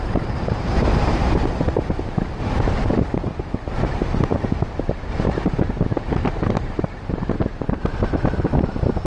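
Wind buffeting the microphone of a camera in a moving car, in irregular gusty thumps over a low, steady road rumble.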